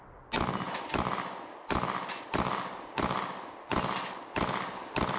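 Smith & Wesson M&P Shield Plus micro-compact pistol fired one-handed in a steady string of nine shots, about one every two-thirds of a second, at a rack of steel plates.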